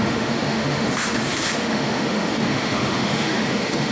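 Two short rasping rips about a second in, as the Velcro strap holding the treatment handle on the leg is pulled open. A steady fan-like hiss runs underneath.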